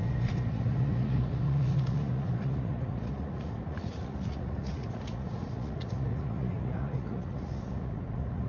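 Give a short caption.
Steady road and engine noise inside a moving car's cabin.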